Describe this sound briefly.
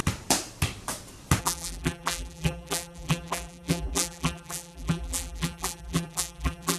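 Football being juggled on the foot.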